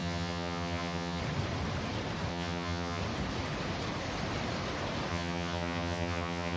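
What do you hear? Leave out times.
Steady rain falling on corrugated roofing sheets, an even, unbroken rush of water.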